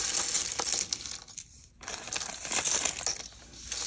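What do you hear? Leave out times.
Loose costume jewelry and beads being handled and sorted by hand, the pieces clinking together amid rustling.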